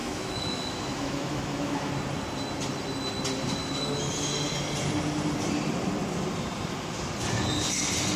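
Overhead crane travelling along its runway rails with a steel coil hanging from its C-hook: a steady mechanical rumble with a thin high whine, growing a little louder near the end.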